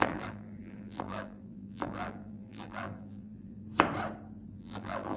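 Kitchen knife slicing a tomato on a plastic cutting board: about seven cuts, roughly one a second, each ending in a sharp tap of the blade on the board, the one a little past the middle loudest. A steady low hum lies underneath.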